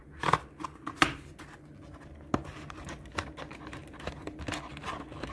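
A small product box being opened and its packaging handled: irregular scrapes, crinkles and light taps.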